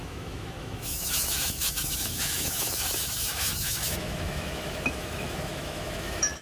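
Mitsubishi manual lathe running, with a loud hiss from about a second in that lasts about three seconds. The sound cuts off abruptly near the end.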